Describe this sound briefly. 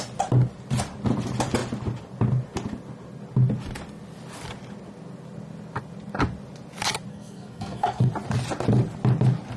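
Plastic shrink-wrap on a MacBook Pro box being torn open along its pull strip and peeled off.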